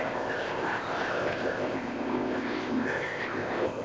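Motocross bike engines revving on the track, their pitch rising and falling as the riders work the throttle.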